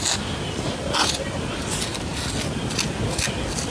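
Plastic spoon scraping and clicking in moist soil in a plastic tub. A few faint short scrapes, the sharpest about a second in.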